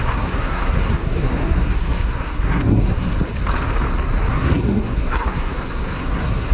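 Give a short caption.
Wind buffeting the microphone over the rumble and rattle of a mountain bike riding fast down a dirt trail, with scattered knocks from the bumps.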